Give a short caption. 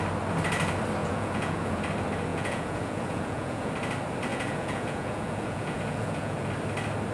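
Inside a Scania K310UB city bus under way: its nine-litre five-cylinder diesel and drivetrain drone steadily, the low hum shifting in pitch a few times, over road noise.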